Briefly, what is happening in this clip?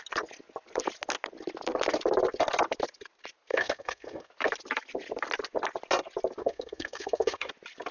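Irregular rustling and scraping from clothes being handled in a bag and a phone being moved about in the hand, with short pauses between the bursts.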